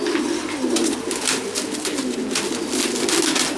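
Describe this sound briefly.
A dense, continuous chorus of many caged Titan Thái meat pigeons cooing.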